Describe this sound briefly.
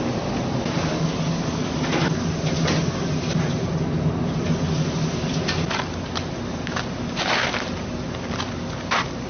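Kitchen work.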